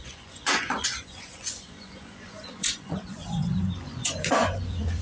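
Close-miked eating of rice and curry by hand: chewing with a few sharp, wet lip smacks.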